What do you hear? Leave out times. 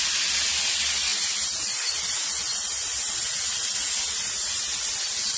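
Garden hose spray nozzle spraying a fine mist of water over plants: a steady hiss.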